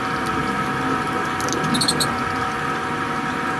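A few faint clicks and ticks from a T-handle wrench turning the bolts of a Stihl 028 chainsaw's clutch-side cover, clustered about two seconds in, over a steady hum.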